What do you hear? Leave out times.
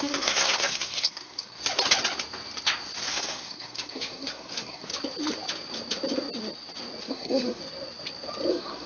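Water splashing in a bucket in about five short bursts as a pigeon is held and dunked in a bath, with pigeons cooing in between.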